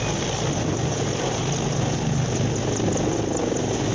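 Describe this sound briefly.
A Mi-8/Mi-17-type military helicopter flying low nearby: loud, steady rotor noise with a high turbine whine.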